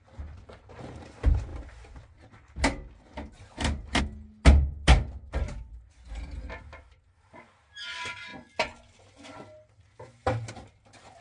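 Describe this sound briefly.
Irregular knocks, thunks and scraping of a trowel and hand tools working cement plaster.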